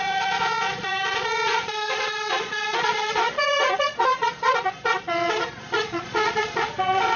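Multi-trumpet telolet horn playing a quick tune. Several notes sound together and change every fraction of a second, with short breaks between phrases. It is most likely the roof-mounted horn on a Daihatsu Gran Max van.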